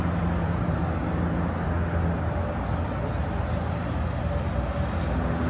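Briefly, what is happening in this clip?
A steady low engine rumble with a hum of a few steady low tones, with no sudden events.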